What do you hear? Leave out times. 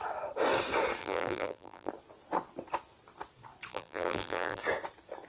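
Close-miked chewing of soft cooked potato and tomato gratin: a run of wet mouth clicks and smacks, with several louder, noisier moments spread through.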